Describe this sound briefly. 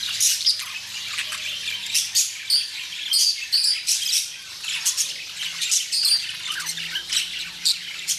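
A group of budgerigars chattering: many short, high chirps and squawks overlapping without a break.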